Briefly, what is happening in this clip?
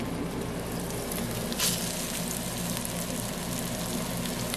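Floured chuck steak sizzling steadily as it browns in oil in an Instant Pot's stainless steel inner pot on sauté, with a few sharp clicks of metal tongs against the pot.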